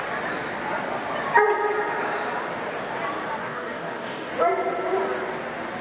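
A dog barks twice, two short sharp barks about three seconds apart, over a steady murmur of background voices.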